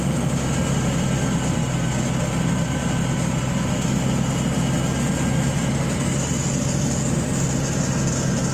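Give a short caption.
Running noise inside a MAZ-105 city bus on the move.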